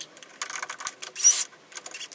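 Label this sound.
cordless drill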